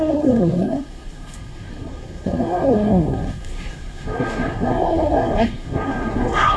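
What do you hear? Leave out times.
Cats caterwauling during mating, with a tom mounted on a female in heat.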